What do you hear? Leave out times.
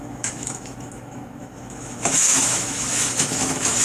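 Potato chips crackling and crunching underfoot as a child shifts around in a tub full of them.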